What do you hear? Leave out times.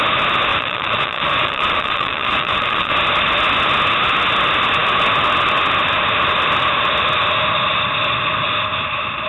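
Sport motorcycle engine running hard at high revs, heard from onboard the bike at track speed.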